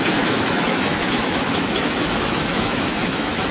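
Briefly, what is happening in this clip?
Arena crowd noise, a steady wash of cheering and clapping that slowly dies down after a point.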